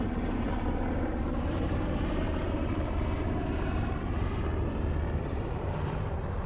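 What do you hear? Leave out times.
An aircraft passing overhead.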